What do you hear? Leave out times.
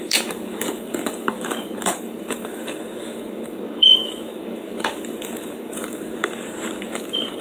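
Plastic wrapping on a Blu-ray steelbook case crackling as it is handled and peeled off: scattered sharp crackles and clicks over a steady low hum.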